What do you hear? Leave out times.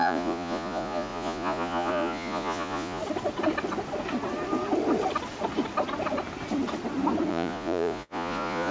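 Farmyard chickens calling.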